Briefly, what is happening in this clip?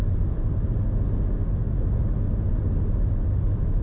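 Steady cabin drone of a BMW 118d (F40) cruising at a constant 120 km/h on cruise control: a low, even rumble of road, wind and four-cylinder diesel engine noise with no changes in pitch or level.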